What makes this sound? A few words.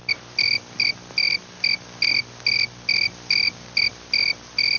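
cricket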